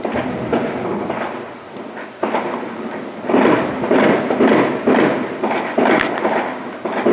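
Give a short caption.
Fireworks going off outside.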